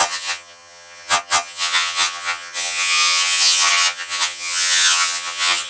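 A few sharp clacks from a pneumatic nail gun fastening a spruce box beam, two of them close together about one and a half seconds in. From a little under three seconds in, a cordless drill/driver runs against the wood for about three seconds with a high, squealing whir.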